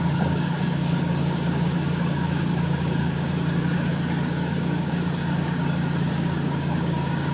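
Toyota Sienna minivan's engine idling steadily with the hood open.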